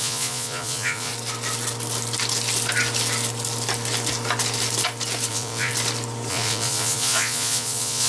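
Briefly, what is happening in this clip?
Wet, sticky squelching and crackling of plastic-gloved hands rubbing red pepper kimchi paste into salted napa cabbage leaves and folding them, with plastic rustling.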